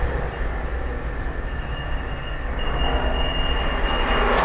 Indooroopilly Bridge, Brisbane (Walter Taylor)